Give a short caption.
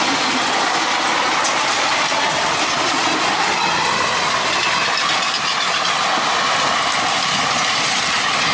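Passenger coaches of an Indian Railways express rushing past close by at speed: a loud steady rumble of wheels on rail with clickety-clack over the rail joints.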